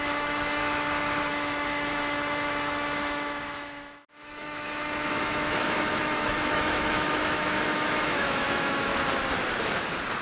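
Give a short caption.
RC model aircraft's motor heard from a camera on board: a steady, high-pitched whine over rushing air.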